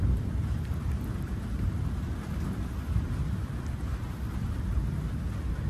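Thunder rumbling low and continuously through a steady rain, with no sharp crack.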